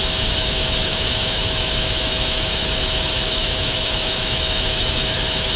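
Steady low-level hiss with a thin, unchanging whine through it: the background noise of the recording, with no other sound.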